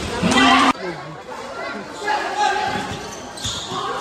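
A basketball bouncing on a painted concrete court during play, with players' voices. A loud, held shout in the first second cuts off abruptly.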